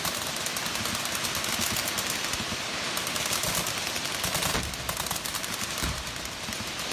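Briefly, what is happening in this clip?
Many machine guns firing at once in a continuous barrage of automatic fire, with no pause.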